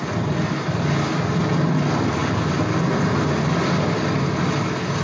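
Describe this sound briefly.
Steady, even, noise-like drone, most likely the sound track of a multi-channel video installation.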